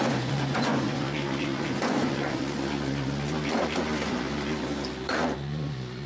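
Volvo wheeled compact excavator's diesel engine running steadily, with about five sharp knocks and clanks, some seconds apart, as the bucket works against a crumbling brick wall.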